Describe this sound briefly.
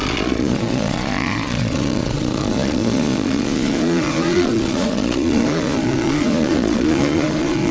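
Enduro dirt bike engine heard close up from the rider's position, its pitch rising and falling over and over as the throttle is opened and closed while riding a forest trail.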